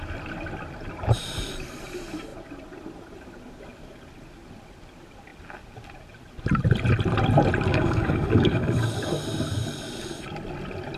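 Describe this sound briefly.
Scuba diver breathing through a regulator underwater.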